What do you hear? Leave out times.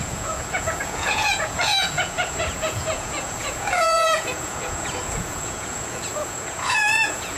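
Common gallinules calling.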